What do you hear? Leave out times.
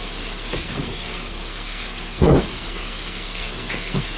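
Kitchen handling noises: a few short, dull knocks.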